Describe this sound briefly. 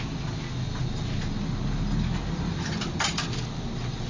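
Route bus's diesel engine running and road noise, heard inside the cabin at the front.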